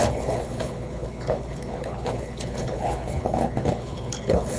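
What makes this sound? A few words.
handling noise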